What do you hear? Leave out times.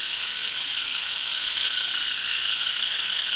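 Small electric gear motor driving a homemade wooden crawler-tractor model, running with a steady high whirring gear noise.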